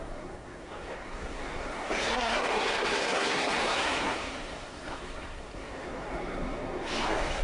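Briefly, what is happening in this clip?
Baltic Sea surf washing onto a beach.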